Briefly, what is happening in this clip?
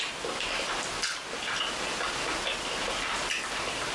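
Close-miked eating: chewing with frequent sharp clicks and knocks against a plate.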